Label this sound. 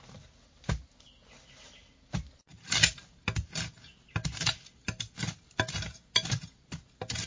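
chopping tool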